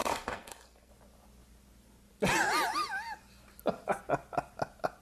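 A hollow plastic toy capsule knocked down hard on a cloth-covered table, then a short wavering cry with a wobbling pitch, then a quick run of about eight sharp plastic taps as the capsule is knocked again.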